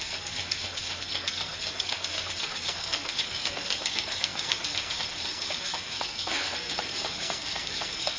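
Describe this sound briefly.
YL-800PC-B automatic folder gluer running while it folds crash-lock-bottom cartons. It makes a fast, even clatter over a steady hiss and a high whine.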